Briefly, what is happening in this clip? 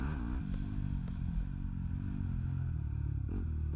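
Yamaha YZ250F four-stroke single-cylinder motocross engine heard from on the bike, its revs climbing and dropping again and again as the rider accelerates and backs off along a dirt track.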